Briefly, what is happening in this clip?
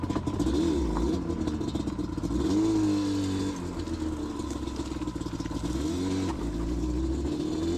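Dirt-bike engines revving, their pitch rising and falling again and again with several revs overlapping.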